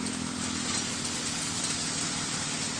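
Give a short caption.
Road traffic: heavy truck engines and motorcycles running steadily.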